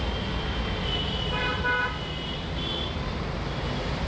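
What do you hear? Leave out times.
Steady low rumble of road traffic.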